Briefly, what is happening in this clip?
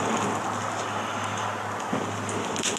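Wood fire burning inside a Swedish torch log, with a low, steady rushing hiss.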